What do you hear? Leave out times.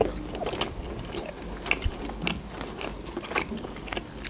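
Close-miked chewing of grilled kebab meat, with short mouth clicks at irregular intervals.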